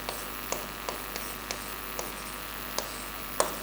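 Marker pen writing on a whiteboard: faint, irregular taps and scratches of the tip as the strokes are made, one sharper tap near the end, over a steady low hum.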